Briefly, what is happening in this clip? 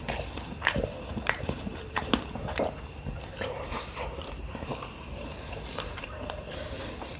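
Close-miked eating sounds: a person chewing and biting mouthfuls of rice and devilled chicken, with irregular mouth clicks and smacks.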